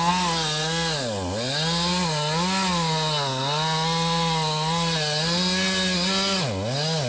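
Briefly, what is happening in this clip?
Gas chainsaw running at full throttle while cutting through a large log, its pitch dipping briefly several times as the chain bogs in the wood.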